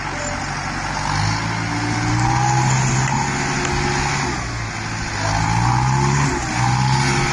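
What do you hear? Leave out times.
Farm tractor engine running steadily.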